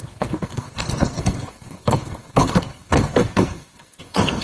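Hands patting and pressing balls of scallion-pancake dough flat on a stainless steel counter: a run of soft, irregular taps.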